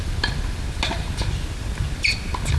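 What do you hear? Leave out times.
Tennis rally on a hard court: sharp pops of racket strings striking the ball.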